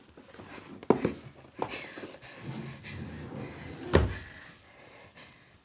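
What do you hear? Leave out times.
Hands rummaging at a wooden dresser: rustling and shifting of objects, with two knocks.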